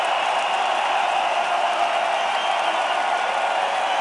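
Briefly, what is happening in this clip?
Large concert crowd cheering and shouting, with a few whistles rising above it now and then.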